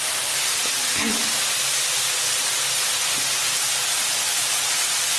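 Steady background hiss of food sizzling in frying oil, with a brief faint murmur of voice about a second in.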